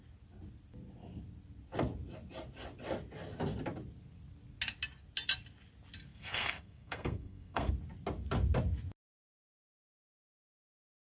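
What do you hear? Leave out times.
Intermittent knocks, rubs and clunks of a spare-tire lowering rod being handled and turned in the rear bumper of a Chevy Silverado, working the under-bed spare-tire winch.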